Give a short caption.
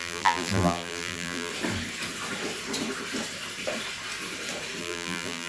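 A steady hiss with a few faint clinks of dishes and brief low voices of people eating a shared meal.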